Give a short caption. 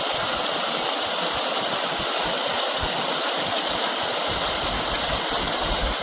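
Small waterfall on a creek, water spilling in thin jets over mossy limestone and tufa ledges and splashing below: a steady, even hissing rush.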